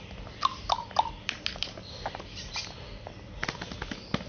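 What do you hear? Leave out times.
A person whistling and clicking: a short warbling whistle that falls in pitch.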